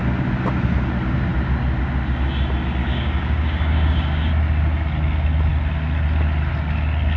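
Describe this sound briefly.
Narrow-gauge diesel locomotive of the Darjeeling Himalayan Railway working slowly past with its coaches, its engine a deep steady drone that eases off as the train draws away.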